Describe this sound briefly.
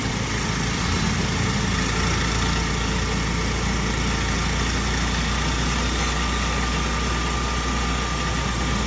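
Motor tricycle engine running steadily while riding, with a strong low rumble and road and wind noise, heard from the passenger seat.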